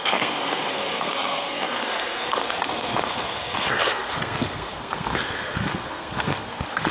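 A person's footsteps walking, a string of light, irregular taps and scuffs over a faint steady hiss.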